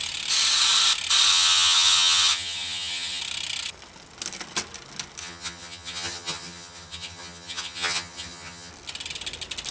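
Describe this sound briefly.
Bicycle drivetrain on a work stand, chain running over the cassette and through a Shimano XTR M950 rear derailleur while the gears are shifted to check the adjustment, with the rear hub's freewheel ratcheting.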